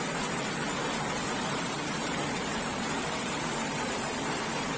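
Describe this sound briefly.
Steady loud din of a packed street crowd, an unbroken roar of many voices with no single voice or beat standing out.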